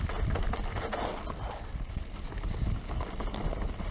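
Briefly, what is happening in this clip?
Mountain bike descending a rocky, dusty dirt trail: tyres crunching over loose gravel and the bike rattling and knocking over bumps, with wind rumbling on the camera's microphone.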